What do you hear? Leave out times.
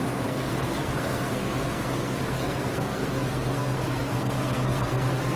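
Steady low machine hum under an even hiss of moving air, like running refrigeration or ventilation equipment.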